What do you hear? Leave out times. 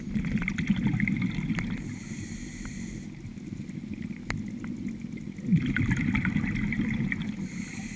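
Scuba diver breathing underwater through a regulator.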